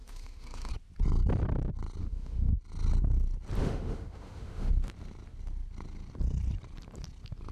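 Domestic cat purring very close to the microphone. The low purr rises and falls in uneven swells, and a few small clicks are mixed in.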